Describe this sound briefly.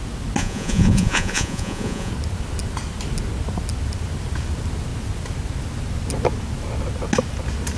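Scattered airsoft shots.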